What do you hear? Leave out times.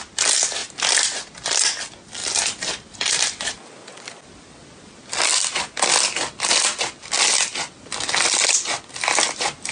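Slime being pressed and poked by hand, giving bursts of dense crackling and popping.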